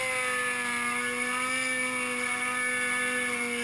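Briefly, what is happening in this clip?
Snowmobile engine running, with revs rising and falling. After a sudden break it runs strong and steady at speed.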